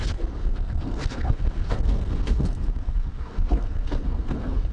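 Wind buffeting the microphone with a heavy, steady low rumble, aboard a small fishing boat on open water, with scattered short knocks.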